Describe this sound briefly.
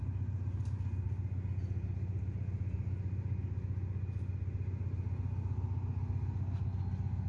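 Steady low hum of the docked OceanJet 88 fast craft's engine idling, an even drone that never changes pitch.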